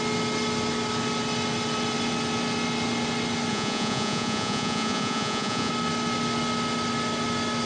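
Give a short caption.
Steady electrical hum from power-plant switchgear cabinets: several fixed tones over a constant hiss, unchanging throughout.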